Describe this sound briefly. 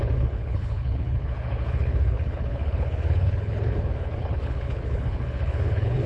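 Kawasaki Versys 650's parallel-twin engine running as the motorcycle is ridden along.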